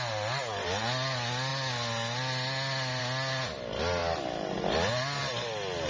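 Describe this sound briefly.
Two-stroke chainsaw cutting through a felled teak log. The engine speed dips and climbs again and again, with longer stretches held at steady high speed while the chain is in the wood.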